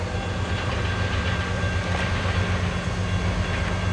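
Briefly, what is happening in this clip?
Diesel locomotive's multi-note air horn blowing the grade-crossing signal as the train approaches: long blasts with gaps between.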